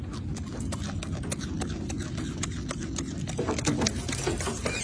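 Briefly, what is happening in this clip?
Close-up eating sounds from a golden snub-nosed monkey working on a mandarin orange: a dense run of short clicks and wet smacks from chewing and tearing the peel, over a steady low rumble.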